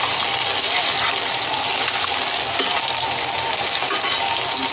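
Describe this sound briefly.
Semolina-coated catla fish pieces shallow-frying in hot oil in a stainless steel pot, turned after browning on one side, with a steady crackling sizzle. A few short knocks and scrapes of a steel spatula against the pot stand out.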